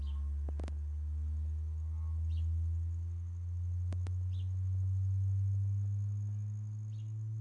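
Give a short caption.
Harbinger VS18 18-inch powered subwoofer playing a frequency sweep at max volume: a deep bass tone that climbs slowly and steadily in pitch and grows louder as it rises.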